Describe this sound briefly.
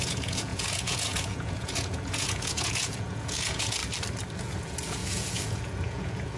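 Cooking at a pot of chicken sinigang.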